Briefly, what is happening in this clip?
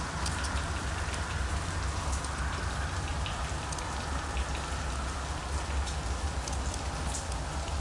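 Scissors snipping through felt: many small, crisp, irregular clicks over a steady hiss.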